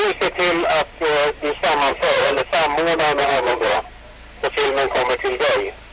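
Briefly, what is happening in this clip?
A loud, distorted voice in repeated bursts with no clear words.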